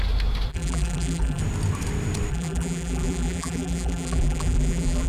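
A quart bottle of thin Marvel Mystery Oil, upended in an engine's valve-cover oil filler, pouring into the crankcase, with scattered light clicks.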